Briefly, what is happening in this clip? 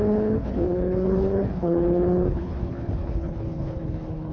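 Kawasaki Z800 inline-four engine through an Akrapovic exhaust, heard from the rider's seat.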